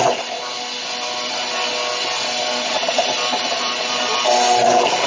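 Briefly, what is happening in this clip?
Benchtop hollow-chisel mortiser running, its square chisel and auger bit plunging into a wooden beam.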